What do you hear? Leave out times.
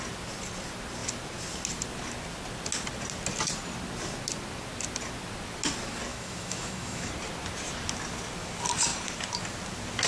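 Scattered light clicks and ticks of a small Phillips screwdriver working the tiny black screws that hold a laptop's LCD panel in its metal side brackets.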